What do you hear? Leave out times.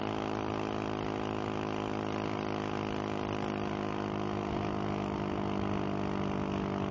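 2021 Husqvarna 701 Supermoto's single-cylinder engine through its Wings aftermarket exhaust, pulling at highway speed over a steady rush of wind and road noise. The engine note climbs slowly.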